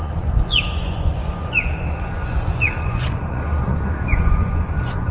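A bird calling repeatedly with short, high chirps that fall in pitch, about one a second, over a steady low rumble.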